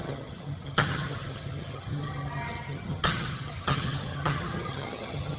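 Basketball bouncing on a hardwood gym floor during a free-throw setup: one bounce about a second in, then four dribbles about two-thirds of a second apart in the second half. Each bounce echoes in the large hall over a low murmur of voices.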